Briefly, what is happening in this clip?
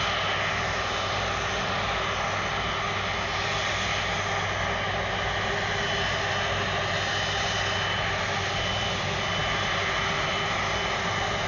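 Jet airliner engines running: a steady, loud rush of engine noise with a thin high whine over it.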